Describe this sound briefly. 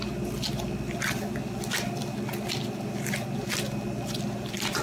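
Gloved hands kneading soft pandesal bread dough on a countertop.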